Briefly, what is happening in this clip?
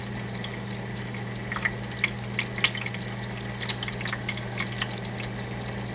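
Electric pet water fountain running: the pump's steady low hum under the trickle of its stream falling into the bowl, with frequent irregular small splashes and ticks as a cat laps at the falling water.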